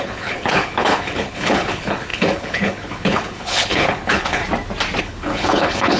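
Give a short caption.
A cloth wiping down a baby's high chair: irregular rubbing swishes with light knocks and rattles from the chair's parts being handled.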